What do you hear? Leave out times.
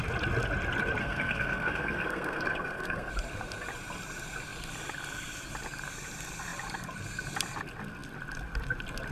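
Scuba diver breathing through a regulator underwater.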